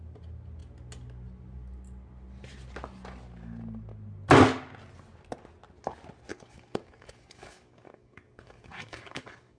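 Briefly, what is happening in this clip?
Micron America MIC-02 electric grommet press punching and setting self-piercing grommets and washers (#4 and #3) into strap webbing.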